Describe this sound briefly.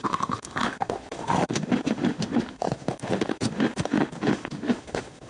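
Biting and chewing hard chunks of chalk close to the microphone.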